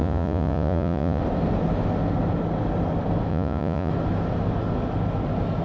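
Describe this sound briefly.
Heavy diesel construction machinery running steadily at a soil-grading site, with a low engine drone throughout and four louder noisy swells as the machines work.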